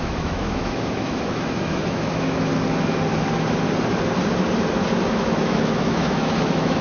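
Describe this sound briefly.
John Deere 9560 STS combine harvesting soybeans, its engine and threshing machinery running in a steady loud roar with a low engine hum.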